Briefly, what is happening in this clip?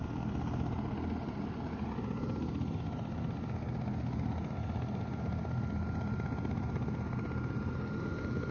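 Turbine helicopter running on the ground with its main rotor turning: a steady rush of rotor noise with a thin high turbine whine held throughout.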